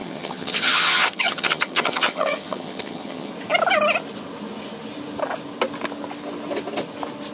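Yellow DeWalt cordless drill running in two short bursts against the panel under the truck, about half a second in and near the end. In between come several short, high animal calls that bend in pitch.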